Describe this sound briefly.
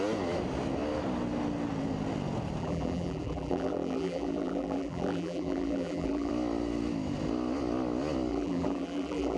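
A 2018 Yamaha WR250F's 250 cc four-stroke single-cylinder engine, ridden hard off-road, its pitch rising and falling over and over as the throttle is opened and closed.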